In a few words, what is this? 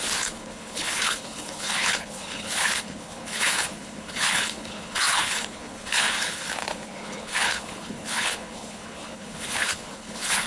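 pet brush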